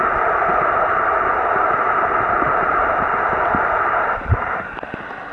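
Steady rushing water noise picked up by a submerged camera. It drops in level a little past four seconds in, with a single low knock.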